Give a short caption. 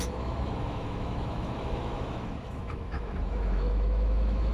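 Diesel engine of a 2013 International ProStar Eagle Plus semi tractor, heard from inside the cab, pulling a light load and building speed.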